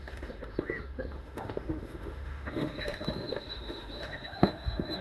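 Flock of poultry, mostly Muscovy ducks with a turkey and chickens, feeding on overripe bananas in a cardboard box: many small pecks and bill clicks, with a few short soft bird calls.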